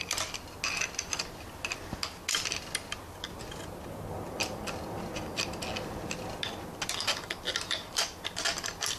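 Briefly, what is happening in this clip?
Irregular small clicks and clatters of hard plastic: a 3D-printed bracket being handled and fitted onto a stepper motor.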